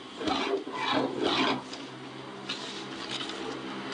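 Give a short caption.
Paper rubbing and scraping as a pen and pattern ruler are worked over drafting paper.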